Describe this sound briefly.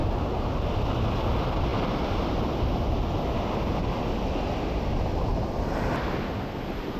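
Surf breaking and washing up a pebble beach, a steady rushing hiss, with wind rumbling on the microphone.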